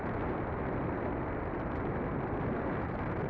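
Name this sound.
wind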